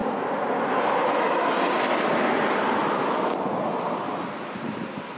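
A car driving past: a rush of road noise that swells, peaks about one and a half seconds in, and fades away over the next few seconds. A single sharp click comes about three and a half seconds in.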